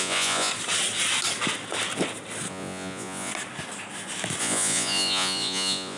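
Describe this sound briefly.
Handling noise: rustling and scattered sharp clicks and knocks as a phone is moved about and gear is put on.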